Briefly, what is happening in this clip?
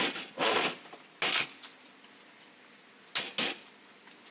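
Handling noises as curtain panels and a metal curtain rod are carried and handled: scattered knocks and fabric rustles.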